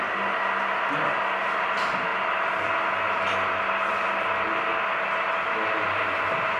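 Steady hum and hiss of room noise with a few steady tones, faint distant murmuring voices and a couple of soft ticks.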